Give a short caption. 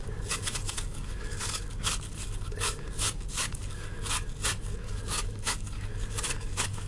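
Speed peeler shaving the skin off a Granny Smith apple: short scraping strokes in quick, uneven succession, over a low steady room hum.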